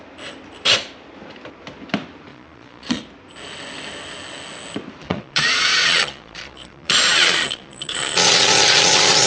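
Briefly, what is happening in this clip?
Makita cordless drill/driver driving screws to mount a steel sub panel. It runs in several short bursts with clicks and clatter between them.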